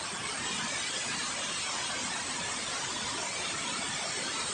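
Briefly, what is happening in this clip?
Water pouring over a concrete dam spillway into the river: a steady, even rushing that does not change.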